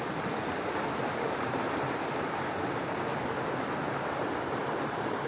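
A shallow, rocky stream running over stones in small cascades: a steady rush of water.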